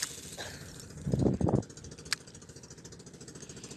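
A small engine running steadily with a fast, even pulse. About one and a half seconds in comes a loud, low double rumble, and a sharp click follows just after two seconds.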